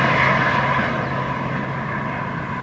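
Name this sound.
engine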